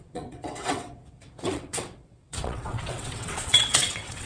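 Scattered metallic clinks and knocks of hand tools and parts being handled on an engine on a stand. About halfway through, a steady background hiss comes in, with sharper metal clanks near the end.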